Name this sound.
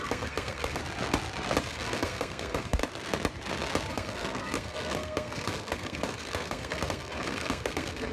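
fireworks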